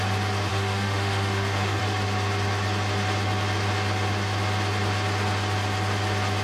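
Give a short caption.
Metal lathe running with a steady hum while a round high-speed steel cutter turns a cast iron piston to size.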